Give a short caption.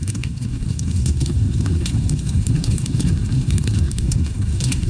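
Wood campfire crackling, with many sharp irregular pops over a steady low rumble.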